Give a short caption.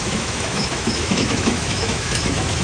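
Steady rain falling, with scattered drops tapping on nearby surfaces.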